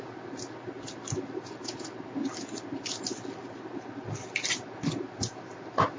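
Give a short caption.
Trading cards handled and sorted by hand: scattered light clicks, taps and scratchy slides of cards against each other and the table, with one sharper tap late on.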